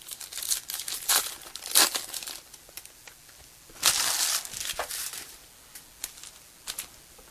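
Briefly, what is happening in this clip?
Trading-card pack wrappers crinkling and tearing open while the cards are handled and flipped through: irregular rustles and short snaps.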